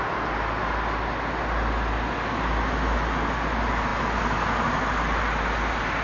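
Steady outdoor background noise: an even hiss with a low rumble underneath and no distinct events, swelling slightly now and then.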